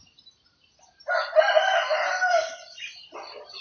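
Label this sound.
rooster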